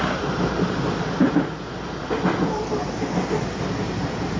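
Tobu 30000 series electric train running, heard from inside the driver's cab: a steady rumble of wheels on rail, with two sharp clacks in quick succession about a second in as the wheels pass over a rail joint.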